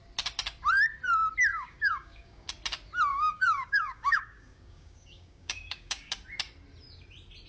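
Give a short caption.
White-rumped shama (murai batu) singing in short, loud bursts of sweeping whistled notes, mixed with sharp rattling clicks (kretekan), the aggressive call used to provoke rival shamas.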